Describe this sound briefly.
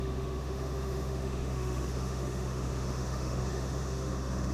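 Kubota M6040 SU tractor's diesel engine running steadily under load while it pulls a rotary tiller through wet soil, with a steady higher hum above the engine note.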